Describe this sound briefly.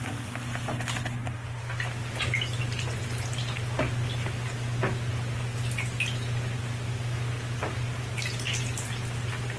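Small drips and splashes of shallow bathwater as mallard ducklings paddle about, over a steady low hum.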